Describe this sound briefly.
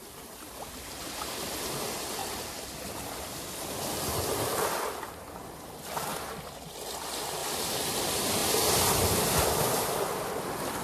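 Sea waves breaking and washing over a pebble beach, the surf swelling and fading in three broad surges.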